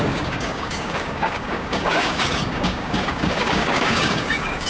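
Pallet stretch-wrapping machine running: a steady rattle and clatter, with sharp knocks about one and a half and two seconds in and a louder one near four seconds.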